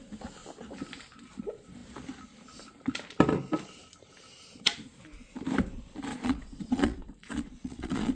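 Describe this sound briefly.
Pumpkin being carved by hand: irregular scraping and cutting strokes with small knocks as a blade works through the rind and cut pieces are pushed out.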